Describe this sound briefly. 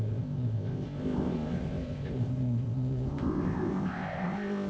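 Turbocharged SR20 four-cylinder of an S-chassis Nissan Silvia drift car, heard from inside the stripped cabin, revving up and down again and again through a drift run.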